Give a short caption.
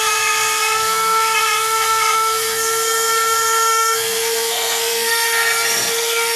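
Palm router running at full speed, its bit cutting a pocket for the trigger housing in a wooden rifle stock with a steady high whine.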